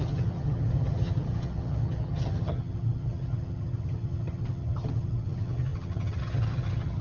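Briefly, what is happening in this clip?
Steady low machine hum in a room.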